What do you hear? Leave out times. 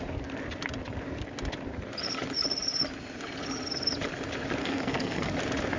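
Mountain bike disc brakes squealing in about four short high-pitched bursts, on brand-new brake pads. Underneath runs the constant rattle and rush of the bike and tyres on a fast rough descent.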